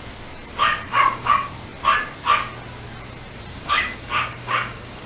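Dogs barking in two quick runs: about five barks starting half a second in, then about four more near the end.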